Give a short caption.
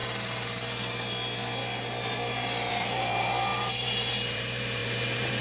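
Table saw ripping a cherry board lengthwise to a narrow strip, the blade cutting steadily through the wood.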